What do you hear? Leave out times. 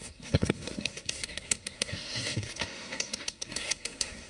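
A small shaggy dog nosing and scuffling against the phone close up.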